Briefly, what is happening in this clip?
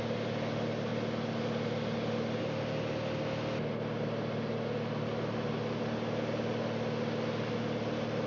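A small plane's engine and propeller in flight, heard from inside the cabin as a loud, steady drone with a constant hum.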